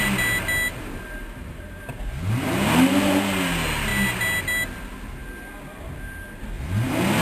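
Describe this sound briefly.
2002 Holden Commodore's 3.8-litre V6 free-revving while stationary.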